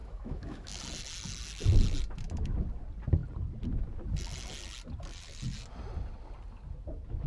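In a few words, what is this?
fishing reel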